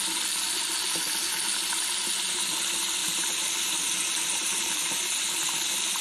Made this with my bathroom water faucet.
drip, bath, bathroom, water, faucet, drain, sink